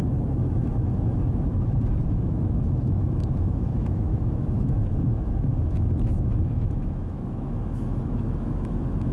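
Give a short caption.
Steady low rumble of tyre and engine noise heard from inside a car driving at speed on an expressway among other traffic.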